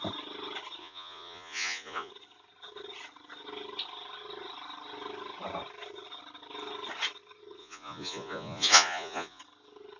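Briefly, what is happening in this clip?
Compressor pump running steadily with an even, repeating pulse as it holds vacuum on a wing layup in a vacuum bag.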